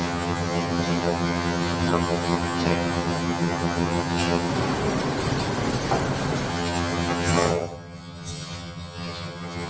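Electric motor and gearbox driving a long heavy roller chain on a workshop machine, running with a steady hum and scattered clicks. The level drops sharply about eight seconds in.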